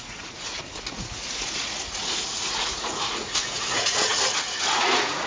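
Water from a garden hose's pistol-grip spray nozzle hissing and spattering against a car's body and glass, getting louder in the second half.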